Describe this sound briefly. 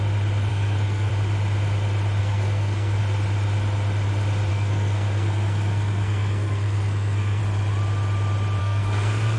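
New Holland 8080 combine harvester running close by, its diesel engine and threshing and straw-chopping machinery droning steadily as it discharges chopped wheat straw onto a heap.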